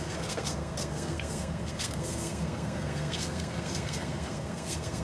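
Gloved hand rubbing and smoothing a thin coat of acrylic pouring paint over a canvas, heard as soft, intermittent scratchy rubbing strokes over a steady low hum.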